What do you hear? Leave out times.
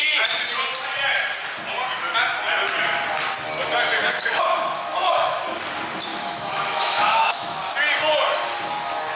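Basketball game in a large indoor hall: a basketball bouncing on the court, with players' voices calling out indistinctly throughout.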